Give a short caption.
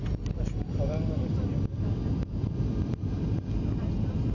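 Steady jet airliner cabin noise during the descent to land: a loud, even drone of engines and airflow with a low steady hum.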